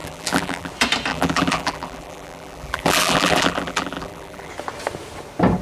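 Aluminium entry door of an Airstream motorhome being unlatched and opened: a run of latch clicks and knocks, then a loud clatter about two and a half seconds in and a single thump near the end.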